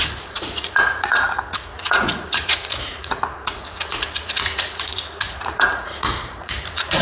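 Kitchen knife slicing through a large red onion held in the hand: an irregular run of crisp cuts and sharp clicks, several a second, some ringing briefly.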